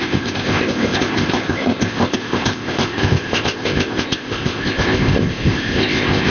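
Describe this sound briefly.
Long freight train of open-top wagons rolling past close by on the broad-gauge LHS line, its wheels clicking over the rail joints in a steady clickety-clack over a low rumble, with a faint high whine from the wheels.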